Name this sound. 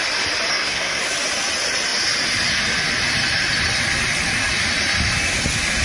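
grain silo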